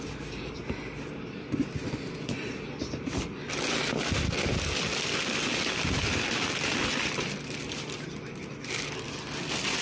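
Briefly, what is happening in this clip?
Plastic packaging crinkling and rustling as it is handled in a cardboard shipping box.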